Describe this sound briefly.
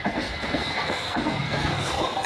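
Diesel locomotive and its passenger coaches passing close by on the rails.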